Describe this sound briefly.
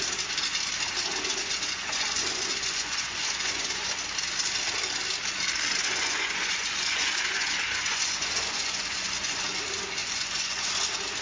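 Tube ice cascading from a tube ice machine's outlet chute onto a plastic scoop, a steady dense clatter of falling ice tubes, with the machine running underneath. This is the harvest stage of the ice-making cycle, when the frozen tubes are released.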